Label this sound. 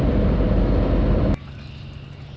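car interior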